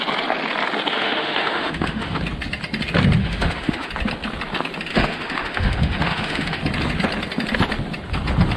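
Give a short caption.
Mountain bike rolling along a gravel track: a steady crunch and rattle from the tyres and frame.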